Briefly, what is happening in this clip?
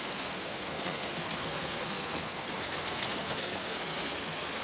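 Steady rain falling, an even hiss with faint scattered ticks of drops.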